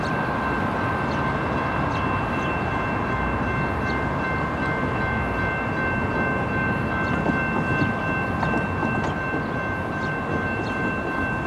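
Railroad grade-crossing warning bells ring steadily with a regular strike about once a second. Under them is the low rumble of an approaching diesel passenger train led by an Amtrak locomotive.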